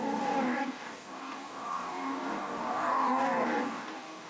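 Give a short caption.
A herd of recently calved Nelore cows mooing, many calls overlapping one after another.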